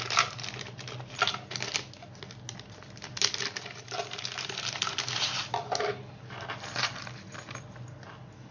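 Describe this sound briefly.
Clear plastic bag crinkling as a small plastic tank is handled and unpacked, with small metal fittings clicking onto a wooden tabletop. A steady low hum runs underneath.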